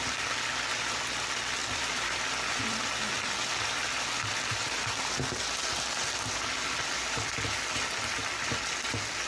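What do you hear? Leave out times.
Chicken, green peppers and onions sizzling steadily in a nonstick frying pan as they are stirred with a plastic slotted spatula.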